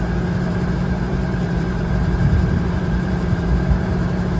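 A steady, low mechanical hum, unchanging throughout.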